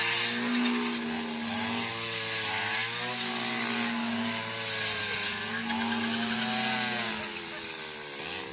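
Petrol brush cutter with a rice-reaping basket attachment running at high revs while cutting rice stalks, its engine pitch dipping and rising again every second or two as it takes each swing.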